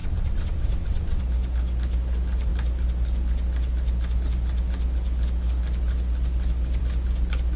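Computer keyboard key tapped over and over, about four light clicks a second, as text is deleted character by character. Under it runs a loud, steady low electrical hum.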